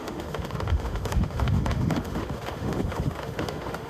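Footsteps on paving, a quick irregular run of clicks, over a heavy low rumble from the handheld microphone as it is carried along.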